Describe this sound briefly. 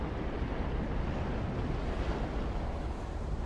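Rough sea and strong wind at a warship's bow: heavy waves breaking over the deck in a continuous roar, with wind buffeting the microphone as a deep rumble.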